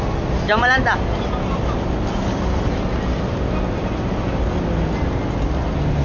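Steady low rumble of a busy indoor bus-terminal concourse, with a man saying one short word about a second in.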